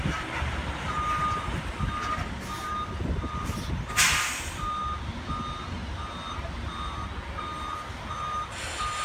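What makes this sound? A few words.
dump truck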